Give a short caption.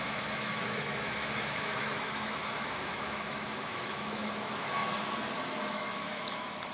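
Steady machine hum: a constant low drone with a few faint higher tones over an even hiss.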